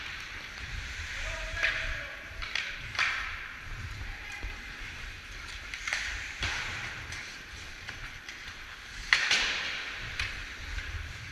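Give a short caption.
Hockey skate blades scraping and carving the ice, a steady hiss broken by several sharp scrapes.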